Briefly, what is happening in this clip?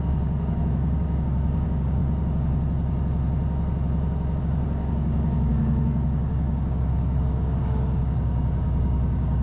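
Plow truck's engine running as it drives, heard from inside the cab.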